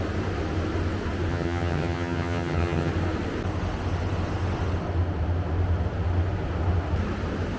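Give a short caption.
Steady low hum with an even hiss: indoor room tone, with no sudden sounds.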